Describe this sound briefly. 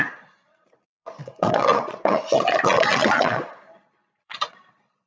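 Red plastic sport-stacking cups clattering and sliding together as they are rapidly stacked up and down.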